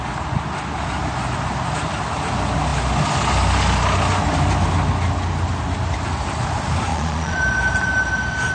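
Street traffic: a large road vehicle passes with a low rumble, loudest about three and a half seconds in. A thin, steady high whine sounds near the end.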